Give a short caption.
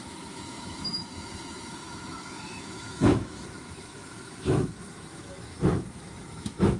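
GWR 2-6-2 Prairie tank steam locomotive 5526 moving off: a steady steam hiss.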